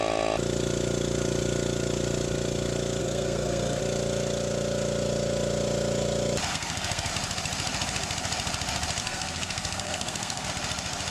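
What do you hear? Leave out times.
Small twin-tank air compressor's single-cylinder pump running with a steady pitched hum.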